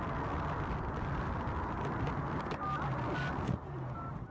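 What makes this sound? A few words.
traffic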